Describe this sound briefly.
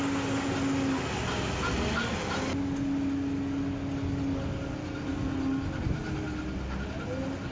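Heavy diesel engines of a Caterpillar 320B excavator and a loaded dump truck running steadily.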